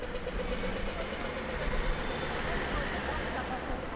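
Busy city street: car traffic running at an intersection, with voices of people walking nearby.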